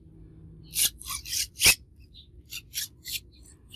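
Vinyl LP sliding out of its paper lyric inner sleeve: a string of short papery rustles and scrapes starting about a second in, with one light knock about two seconds in.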